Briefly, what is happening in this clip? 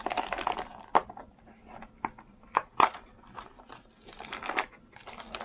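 A small clear plastic parts case being handled.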